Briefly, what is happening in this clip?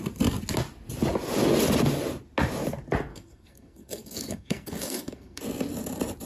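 Felt-tip marker scribbling over the address on a paper mailer, with scratchy rubbing strokes.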